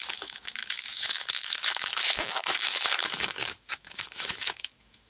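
Foil wrapper of a hockey card pack being torn open and crinkled by hand: a dense crackle for nearly four seconds, then a few scattered crinkles.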